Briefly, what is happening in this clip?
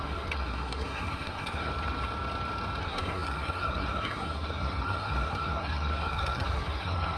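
Underwater ambient noise picked up by a submerged camera inside a crab trap: a steady low rumble with a thin high hum over it, broken by a few scattered clicks.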